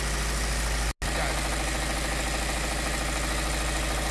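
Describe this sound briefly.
Four-stroke diesel test-bed engine running steadily just after being started.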